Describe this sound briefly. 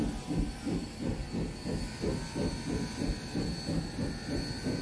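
Small steam locomotive running.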